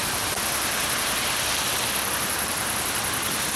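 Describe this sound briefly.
Steady outdoor hiss of wind moving through tree leaves.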